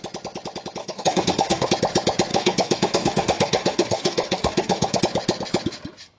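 Freshly overhauled Honda Dash single-cylinder four-stroke engine running on its first start, with no exhaust pipe fitted, so each firing stroke comes as a sharp, rapid bark. It gets louder about half a second in, then slows and stops about five and a half seconds in.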